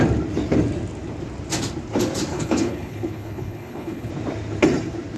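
HÉV suburban electric train rolling slowly over the points, its wheels knocking and clacking unevenly over the rail joints and switch frogs, over a steady low hum from the running train.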